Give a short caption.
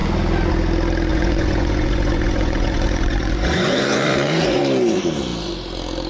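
Porsche 911 Carrera GTS flat-six engine running as the car rolls past at low speed.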